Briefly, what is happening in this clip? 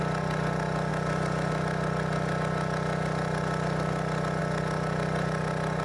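Small gasoline engine of a salvage dewatering pump running steadily.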